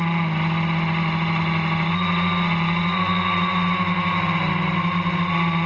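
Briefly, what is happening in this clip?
FPV quadcopter's motors and propellers buzzing steadily in flight, the pitch shifting up and down a little in small steps.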